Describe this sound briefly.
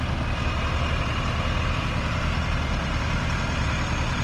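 1983 Fendt Farmer 309 LS's 4.2-litre four-cylinder diesel engine running steadily under load while the tractor pulls a two-furrow mounted plough through the soil.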